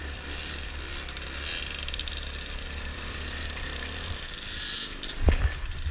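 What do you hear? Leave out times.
Yamaha dirt bike engine running steadily as the bike rides a dirt trail.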